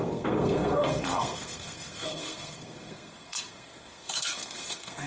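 Steel lawn dump cart rattling and scraping as it is tipped up on its wheels, then two sharp metal clinks of hardware being picked up, about a second apart.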